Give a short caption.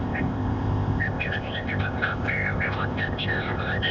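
Steady road and engine noise inside a vehicle cab at highway speed, with a low steady hum.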